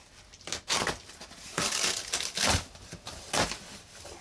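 Cardboard shipping box being torn open by hand: three bouts of rough ripping and crunching, about a second apart.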